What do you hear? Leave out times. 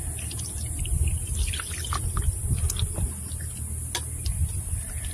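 Wet squelching and splashing of a hand kneading whole koi fish (climbing perch) in ground spice paste in a steel tin.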